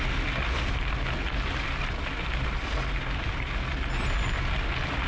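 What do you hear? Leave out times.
Mountain bike tyres crunching and crackling steadily over a hard-pack dirt and gravel trail at riding speed, with wind rumbling on the microphone.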